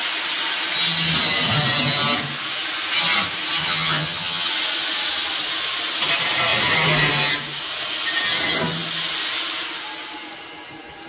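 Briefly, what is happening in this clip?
Handheld grinder cutting the sheet-steel body panel around the taillight opening of an old Chevrolet panel truck, running in repeated bursts with short pauses.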